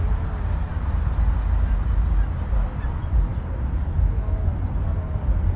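A choppy low rumble throughout, with a few faint, short, wavering honk-like bird calls scattered through it.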